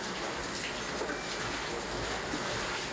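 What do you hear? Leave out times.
Steady rain, an even hiss without a break.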